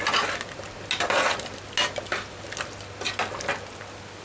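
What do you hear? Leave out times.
A pot of stew bubbling steadily on the stove.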